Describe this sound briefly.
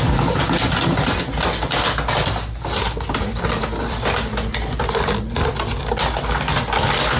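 Plastic packaging crinkling and rustling, with irregular clicks and taps as a Pokémon trading card box is unwrapped and its contents handled.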